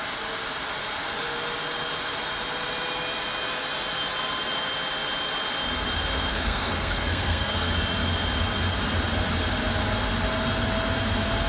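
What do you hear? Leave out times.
General Electric F110 afterburning turbofan starting up on a test stand.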